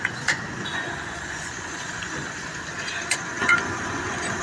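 A few sharp metal clinks from a wrench working the 18 mm bolts on a tractor's PTO oil-seal housing as they are tightened, two near the start and two more a little past the middle, over a faint steady hiss.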